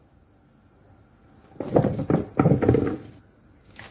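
Raw potato chunks tipped from a bowl into a non-stick pan of beef, landing in a quick run of knocks and thuds for about a second and a half, starting about two seconds in.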